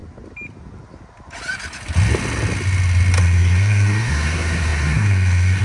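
A motorcycle engine starts about two seconds in and runs loudly and steadily.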